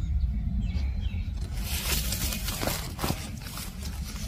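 Leaves of a nectarine tree rustling for a few seconds from about one and a half seconds in, with a few crackles, over a low steady rumble.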